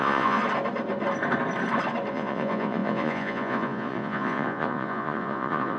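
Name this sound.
drill press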